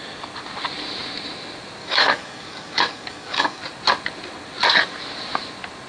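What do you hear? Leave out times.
Sharp metal clicks and clacks from a hand-held vine tape-tying tool being handled and its handles squeezed, about a dozen at irregular intervals.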